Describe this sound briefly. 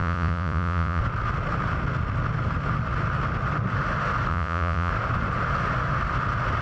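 Freefall wind rushing over a skydiving camera's microphone: a loud, steady rush with a low rumble and a steady high tone running through it.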